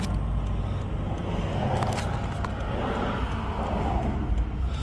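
Car cabin road noise while driving: a steady engine-and-tyre rumble, with a few light clicks about two seconds in.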